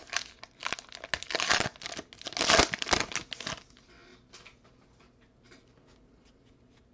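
Foil wrapper of a Panini Prizm baseball card pack crinkling and tearing as it is ripped open by hand, for about four seconds, then faint light ticks as the cards are handled.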